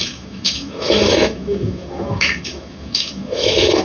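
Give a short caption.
Close-miked eating sounds.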